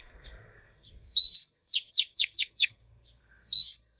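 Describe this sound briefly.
Female oriental magpie-robin calling over and over.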